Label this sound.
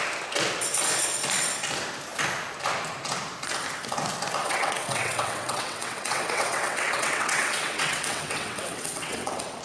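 tambourine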